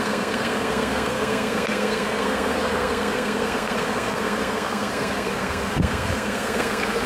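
Honeybee colony in an open hive humming steadily and loudly, the roar that the beekeeper takes for the sign of a colony that has lost its queen. A few light clicks of a metal hive tool on the wooden frames, and one louder knock about five and a half seconds in as a frame is pried loose.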